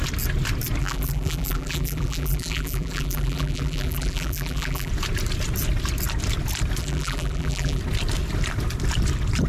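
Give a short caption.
Small outrigger fishing boat at sea: water lapping and splashing against the hull in many small irregular ticks over a steady low rumble.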